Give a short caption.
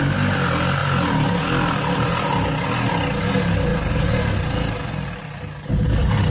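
Electric jigsaw running and cutting through the wall.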